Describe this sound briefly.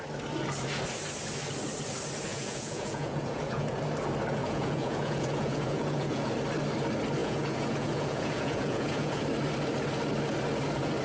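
Electric drum mixer's motor and paddle running steadily, churning a batch of white cement, silica sand and fibre premix.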